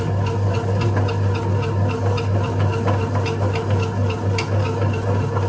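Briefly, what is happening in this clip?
Breville Custom Loaf Pro bread maker kneading dough: the kneading motor runs with a steady low hum and a fast, regular ticking as the paddle works the dough ball.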